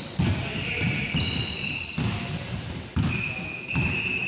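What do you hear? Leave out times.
Basketball shoes squeaking again and again on a hardwood court, over the repeated thuds of a basketball being dribbled, with the echo of a large gym.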